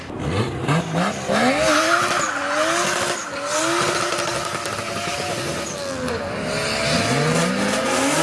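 Lexus SC coupe doing a burnout: its engine revved hard and let fall again several times, with tyre squeal. Near the end a second car's engine runs steadily close by.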